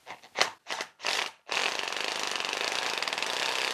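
Milwaukee impact driver boring into a wooden beam with a 1¼-inch speed-bore bit. It runs in a few short bursts, then about two seconds in settles into steady running, hammering as the bit cuts.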